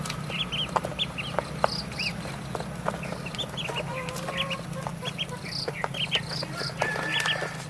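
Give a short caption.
A brood of ducklings peeping in many short, high chirps, over and over, with sharp clicks as they peck at feed in a tray.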